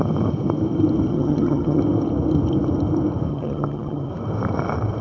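Seawater and wind rushing over a racing yacht's deck as it pounds through heavy seas, with a wave breaking over the bow at the start. A low steady hum runs under the rush from about one to three seconds in.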